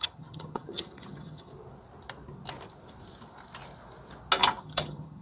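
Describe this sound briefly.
Light, scattered clicks and ticks of a plastic ABS sensor wire harness being worked into its retaining clips by hand.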